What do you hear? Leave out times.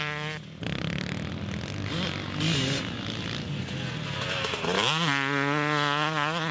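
Husqvarna TC250 250cc two-stroke motocross engine being ridden hard, its revs rising and falling over and over as the throttle is worked through corners and gear changes. The engine note breaks off and picks up again suddenly several times.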